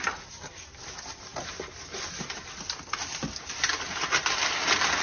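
Cardboard box flaps being folded open and the contents and packing handled. There is a sharp snap just after the start, scattered knocks, and crinkly rustling that builds over the second half.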